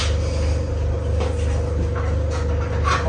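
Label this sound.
kitchen utensils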